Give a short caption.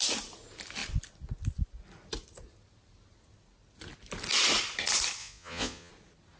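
White fluffy slime squeezed, stretched and folded by hand, its trapped air crackling and popping.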